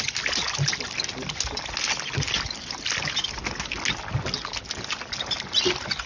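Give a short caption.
Water splashing and trickling with many short, sharp splashes at irregular moments: a mass of small fish thrashing at the surface inside a net hauled alongside a boat.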